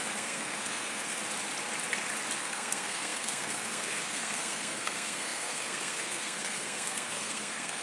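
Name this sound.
rain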